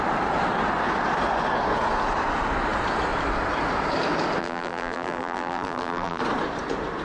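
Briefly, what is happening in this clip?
Two Rolls-Royce Trent XWB turbofans of an Airbus A350 at takeoff thrust during the takeoff roll, a steady heavy rushing noise heard from behind.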